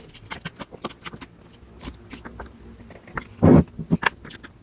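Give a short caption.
Screwdriver driving screws into the metal housing of a vintage 3M Scotch M-96 tape dispenser.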